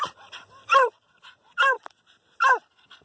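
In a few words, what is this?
dog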